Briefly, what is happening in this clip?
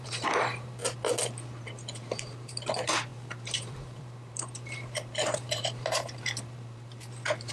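Hand work on small metal chainsaw parts: irregular clicks, taps and scrapes.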